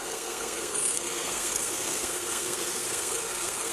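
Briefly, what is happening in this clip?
Slices of firm tofu sizzling in hot sesame oil in a skillet.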